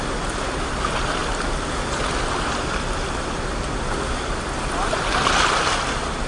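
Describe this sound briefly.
Rushing whitewater released through an open dam, pouring over rocks as a steady, unbroken rush of water noise.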